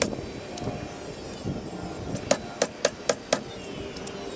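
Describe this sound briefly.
Nail gun firing nails into a plywood panel.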